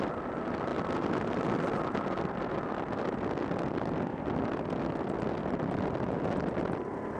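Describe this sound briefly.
Go-kart engine running hard during a lap.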